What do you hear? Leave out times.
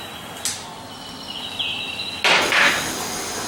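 A wire skimmer clinks against a frying pan and plate as fried chicken pieces are lifted out of the oil.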